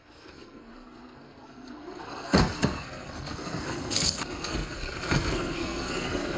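Traxxas TRX-4 Defender RC crawler's brushed electric motor and geared drivetrain whining under load as it climbs rock, rising in pitch about one and a half seconds in. A few sharp knocks come about two, four and five seconds in.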